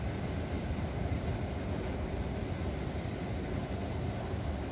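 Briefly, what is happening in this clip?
Steady low mechanical rumble of a railway station.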